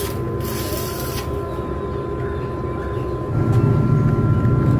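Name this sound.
machine hum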